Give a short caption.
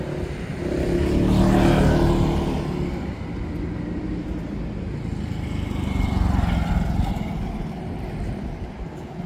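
Two motor vehicles drive past one after the other, each swelling and fading.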